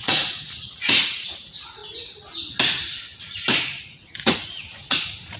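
A blade chopping into a jackfruit tree's branches while pruning: six sharp strikes at uneven intervals, roughly a second apart.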